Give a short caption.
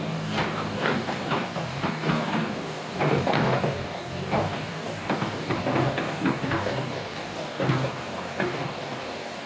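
Small wheel loader's engine running steadily while its steel bucket scrapes along a concrete floor, with irregular clanks and knocks over the engine drone.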